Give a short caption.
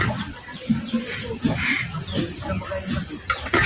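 Irregular sharp clicks and taps of a soldering iron and wires being worked against the coil terminal of a fish shocker.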